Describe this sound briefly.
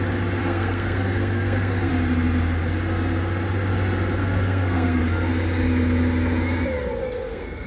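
Heavy diesel engines of dump trucks and a wheel loader working, revving up several times.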